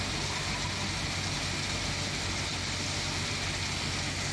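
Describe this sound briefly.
Iveco heavy tipper truck's diesel engine running steadily under load as the loaded rig pulls slowly forward on gravel, with its hydraulic front-wheel drive assist engaged.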